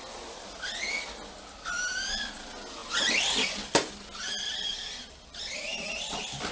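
Brushless electric motor of a Remo Hobby Dinosaurs Master 5 RC monster truck, running on a 3S battery, whining in short bursts as the throttle is blipped, the pitch mostly rising with each burst. A sharp knock comes about three and a half seconds in.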